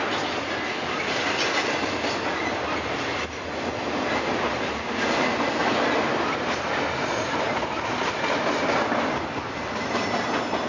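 Double-stack intermodal freight train's well cars rolling past, steel wheels clicking over the rail joints with a steady rumble. The sound fades near the end as the last cars pass.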